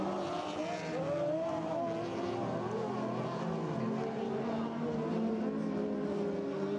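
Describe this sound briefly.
Several autocross race cars running flat out on a dirt track, their engines revving with many overlapping pitches that rise and fall as they accelerate and lift.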